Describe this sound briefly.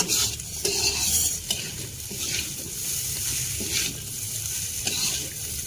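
Spatula stirring and scraping fried tiwul (cassava rice) with water spinach around a sizzling wok, in repeated scraping strokes over steady frying hiss.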